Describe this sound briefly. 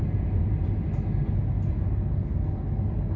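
Moving train heard from inside the carriage: a steady low rumble of wheels on rail, with occasional faint clicks.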